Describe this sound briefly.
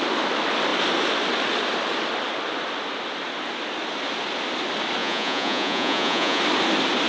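Sea surf breaking and washing over rocks.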